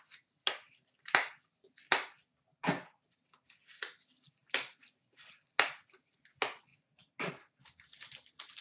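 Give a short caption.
Hands unsealing and unpacking a box of trading cards: wrapper and foil pack crinkling and tearing, and cards snapping and sliding.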